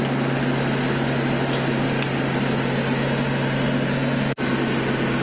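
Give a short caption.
Compact TYM tractor's diesel engine running steadily as its front-loader hydraulic tree shear cuts small trees. Sharp wood cracks and splintering snaps come now and then over the hum.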